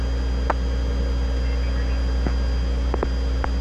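Steady hum and hiss of an open air-to-ground radio channel between transmissions, broken by several short static clicks, two close together past the three-second mark.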